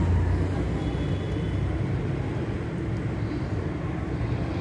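Steady street traffic noise, a low motor-vehicle rumble with no clear single event.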